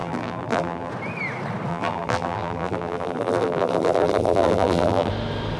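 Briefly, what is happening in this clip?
Skateboard wheels rolling on concrete, with sharp clacks and knocks scattered through as the board hits cracks and edges.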